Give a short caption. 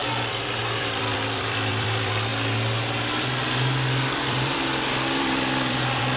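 Old bulldozer's engine running with a dense clatter.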